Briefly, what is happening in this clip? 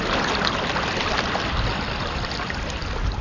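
Kayak paddle strokes splashing and dripping water, over a low rumble of wind on the microphone.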